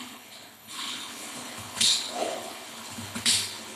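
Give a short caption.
Kitchen knife cutting a bitter gourd into round slices, each cut ending in a sharp knock of the blade on the hard counter: five knocks at uneven intervals.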